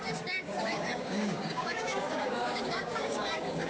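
Many overlapping voices chattering at once, with no single speaker standing out.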